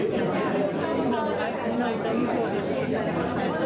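Many people talking at once: overlapping, indistinct chatter of a crowd, with no single voice standing out.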